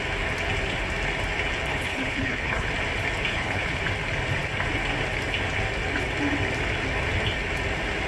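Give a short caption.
Steady rain falling, with scattered drips ticking.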